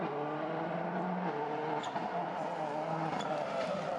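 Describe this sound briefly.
Rally car engine revving hard on the stage, the pitch climbing and dropping in steps as it shifts gears.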